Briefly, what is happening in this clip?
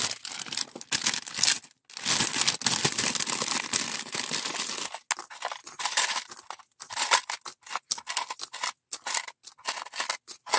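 Parcel-packing handling sounds: cardboard boxes and packing materials being pressed, moved and rustled, with stretches of tearing and a few sharp knocks, broken by short pauses.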